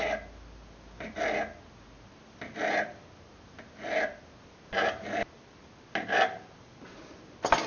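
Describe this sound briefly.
Kitchen knife cutting through a rolled-up sheet of fresh noodle dough against the countertop: eight short scraping cuts at a steady pace, the last one the sharpest and loudest.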